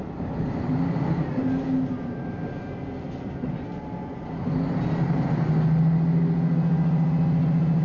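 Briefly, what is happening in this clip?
KiHa 54 diesel railcar running, heard from inside the car: a steady low engine drone under power.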